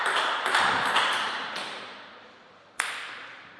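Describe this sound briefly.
Table tennis ball clicking off rackets and the table in short runs of quick hits, three runs with two single hits between them, each hit leaving a ringing echo in the hall.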